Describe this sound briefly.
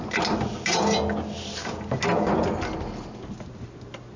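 Irregular clicks, knocks and rustling as a flat plastic Sleek Socket plug and power cords are handled and plugged into a wall outlet and into the extension's three-outlet end.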